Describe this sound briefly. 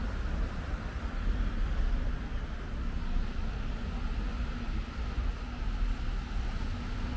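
City street traffic noise: passing cars and other vehicles making a steady rumble that is heavy in the low end.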